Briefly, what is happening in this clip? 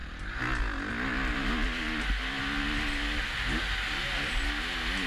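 KTM motocross bike engine revving up and down through corners and straights.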